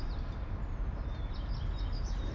all the mornings of the ... - apr 15 2013 mon